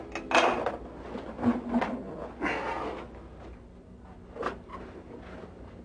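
A few sharp knocks and clatters, a short scrape about three seconds in, and a single click near five seconds.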